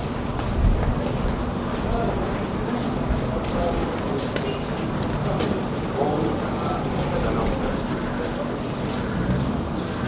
Mea Shearim, Jerusalem, Israel - Passage from courtyard to street
Passage from courtyard to street